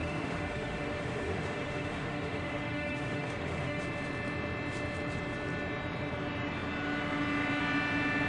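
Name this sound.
kitchen machinery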